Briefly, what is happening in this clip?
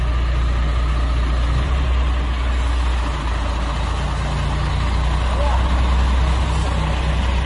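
Diesel engine of a Foton Auman semi-trailer truck running as it pulls a loaded container trailer slowly past.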